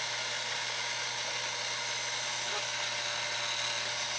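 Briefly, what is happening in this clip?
Excello milling machine running.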